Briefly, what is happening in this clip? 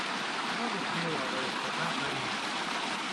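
Steady rush of running water from a rocky creek.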